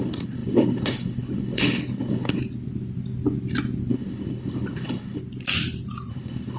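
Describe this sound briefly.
White blackboard chalk being bitten and chewed close to the microphone.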